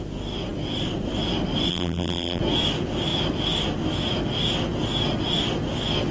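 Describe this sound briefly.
A glass mirror blank being ground back and forth over a glass tool disc with coarse 120-grade carborundum grit.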